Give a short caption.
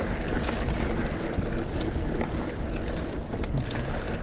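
Mountain bike rolling fast along a dirt trail: steady rumble of knobby tyres on packed dirt, with wind buffeting the microphone and scattered small clicks and rattles from the bike.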